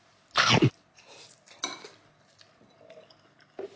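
Metal spoon scraping and clinking against a plate of rice while eating, with one loud short scrape about half a second in and a sharp clink near two seconds.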